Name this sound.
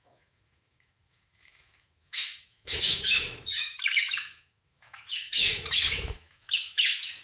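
budgerigar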